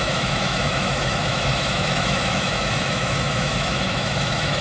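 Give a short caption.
Boeing 777 auxiliary power unit, a small gas-turbine engine in the tail cone, running: a steady jet roar with several high whining tones.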